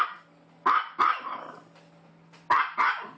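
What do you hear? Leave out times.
Small dog, a Maltese, barking.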